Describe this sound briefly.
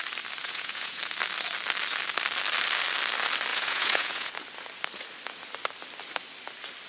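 Steady typhoon rain falling.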